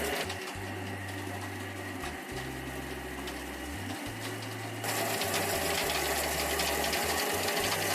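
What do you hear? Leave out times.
Drum-type potato peeling machine running, its spinning disc tumbling small potatoes so they rattle against the drum's walls.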